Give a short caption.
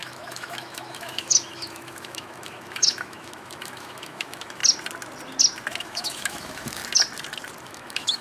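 House sparrows chirping, with short, sharp, irregular chirps throughout.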